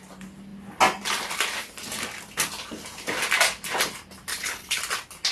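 Plastic and foil ration packets crinkling and rustling as they are handled and opened, in short irregular crackles.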